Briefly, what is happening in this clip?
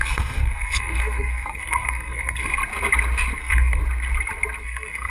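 Wind buffeting a bow-mounted camera's microphone as a sailboat runs under way, with water rushing along the hull and scattered sharp knocks.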